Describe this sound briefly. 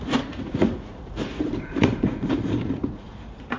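A few handling knocks and clatters.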